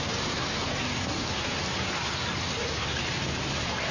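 A steady, even hiss.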